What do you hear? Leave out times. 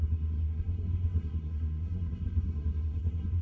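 Diesel locomotive air horn sounding five blasts of different lengths, short and long.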